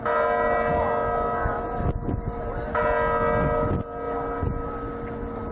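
A large tower bell struck twice, about two and a half seconds apart, each stroke ringing on with a rich set of overtones.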